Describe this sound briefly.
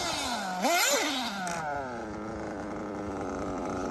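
Kyosho MP10 buggy's small two-stroke FTX nitro engine running hard as it is driven, its pitch rising and falling with the throttle.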